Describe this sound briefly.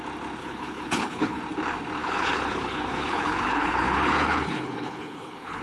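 Rear-loader garbage truck diesel engines. One runs near idle with a brief rev.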